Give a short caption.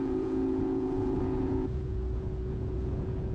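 Boat's outboard motor running steadily under way, with wind on the microphone; the engine note shifts a few times as the throttle changes.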